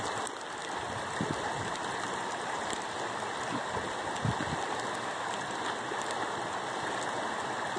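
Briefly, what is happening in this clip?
Steady rushing wash of the Scioto River flowing past a snowy, stony bank, with freezing rain falling.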